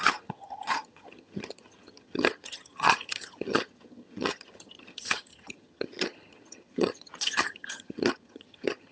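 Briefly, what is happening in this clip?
Close-miked biting and chewing of dry lumps of edible clay.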